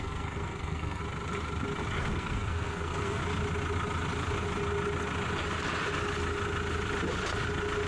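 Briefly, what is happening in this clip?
Nissan Navara ute's engine running near idle as it crawls very slowly down a steep rutted bank, getting gradually louder as it comes closer.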